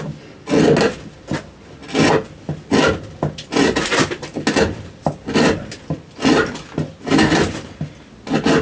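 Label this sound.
wood gouge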